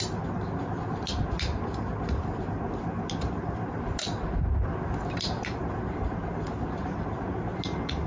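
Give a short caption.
Plastic toy-gun bipod being handled: irregular clicks and taps as its spring-loaded legs are folded and unfolded, with a few dull knocks.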